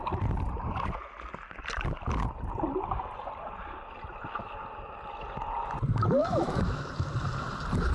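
Muffled water sloshing and gurgling as a Labrador retriever swims and paddles in a pool, heard underwater, with a brief rising-and-falling tone about five and a half seconds in.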